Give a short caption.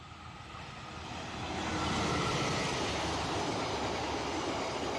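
Argo Wilis diesel-hauled passenger express approaching and passing close at speed.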